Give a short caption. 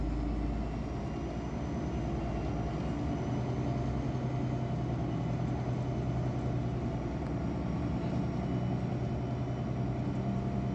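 City bus diesel engine heard from the rear seats right beside it, pulling away and running under load, with a faint high whine above the engine note.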